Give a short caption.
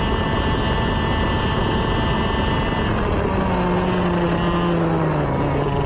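125 cc two-stroke TaG kart engine running at high revs, its pitch held nearly level for a long stretch.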